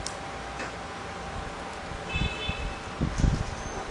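Folded paper origami units being handled and pushed into place: a few faint light ticks and soft low bumps over a steady background hiss, the bumps loudest in the second half.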